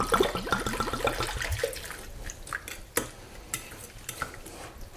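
Red wine glugging out of a glass bottle into a glass dish of crushed berries; the fast even glugs fade out about two seconds in. After that, a few sharp clicks and faint wet sounds as the marinade is worked by hand.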